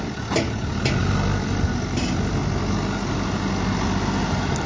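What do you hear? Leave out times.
JCB 3DX backhoe loader's diesel engine running and revving up and down as the machine drives carrying a heavy concrete pipe on its front loader.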